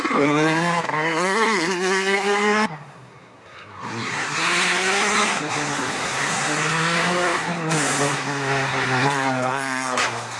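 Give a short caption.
Rally car engines revving hard at full throttle, the pitch climbing and dropping through fast gear changes as the cars pass at speed.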